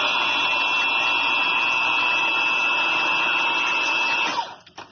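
Motor of a hydraulic pump unit running with a steady high whine. About four and a half seconds in it cuts off and winds down, followed by a few clicks.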